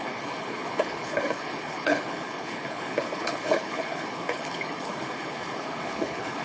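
Scattered light clicks and knocks from a plastic container and a hand tool being handled as parts are fished out of an acetone soak, over a steady background hiss. The sharpest knock comes about two seconds in.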